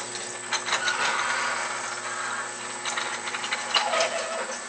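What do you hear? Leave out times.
Sectional garage door opening.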